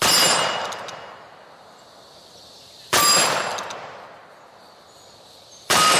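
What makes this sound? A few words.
revolver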